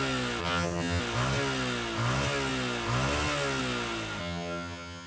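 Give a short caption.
Yamaha Exciter 2010 motorcycle's 135 cc single-cylinder four-stroke engine being blipped on the throttle repeatedly.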